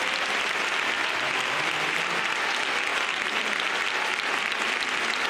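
Large audience applauding, steady and dense clapping that keeps up without a break.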